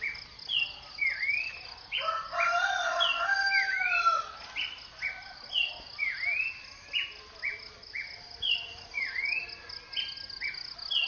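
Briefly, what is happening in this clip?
Outdoor bird and insect ambience.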